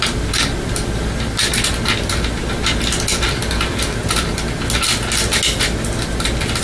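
Scattered small clicks and taps of hard plastic and metal parts as a Crosman C11 airsoft CO2 pistol is handled and worked on by hand.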